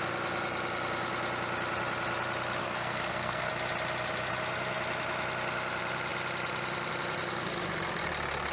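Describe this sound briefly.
Cummins 6.7L turbo-diesel in a 2009 Dodge 5500 running at idle.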